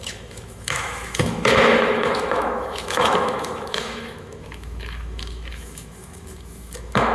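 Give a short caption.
Sharp knocks, clicks and crackling from a black scorpion and a giant centipede struggling, their hard bodies and legs striking the plastic enclosure.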